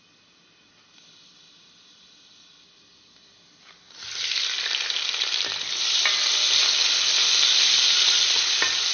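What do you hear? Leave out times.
Sliced onions frying in hot ghee and oil in a wide metal kadai, a loud, steady sizzle, stirred with a wooden spatula that scrapes the pan.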